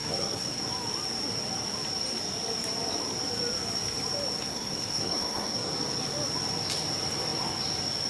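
Steady, unbroken high-pitched drone of insects, with faint short chirps and a couple of soft clicks scattered through it.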